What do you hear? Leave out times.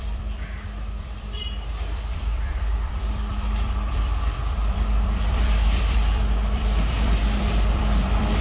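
Class S12 diesel multiple-unit passenger train approaching, its engine drone and rumble growing steadily louder.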